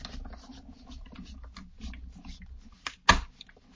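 Manual die-cutting and embossing machine pressing a plate sandwich with a die and cardstock through its rollers: a low grinding rumble with fine clicking, then a single loud clack a little after three seconds.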